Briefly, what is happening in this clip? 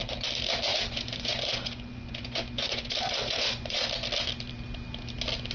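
Plastic pieces of a 3x3 Rubik's cube clacking in rapid runs as its layers are turned fast in a speedsolve.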